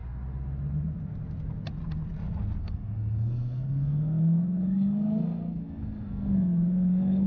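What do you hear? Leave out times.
Whipple-supercharged 6.4-litre 392 HEMI V8 of a 2018 Dodge Challenger T/A, heard from inside the cabin, running as a steady low drone while cruising.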